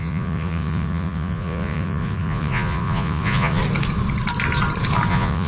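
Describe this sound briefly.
An egg frying in hot oil in a wok.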